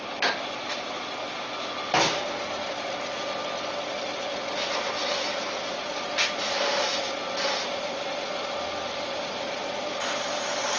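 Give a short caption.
Jet TL-25 turret lathe running with a steady mechanical hum.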